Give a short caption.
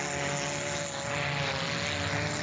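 Engines of a pack of junk race cars running together on a dirt track: a loud, continuous drone of several engines at once, their pitches slowly rising and falling as the drivers rev and lift.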